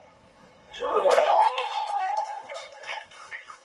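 Audience whooping and clapping: about a second in, several voices break into a long cheer that rises and then falls, with quick hand claps running on under it to the end.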